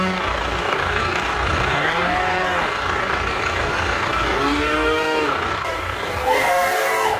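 Cows mooing, three drawn-out calls a couple of seconds apart, over a steady engine drone.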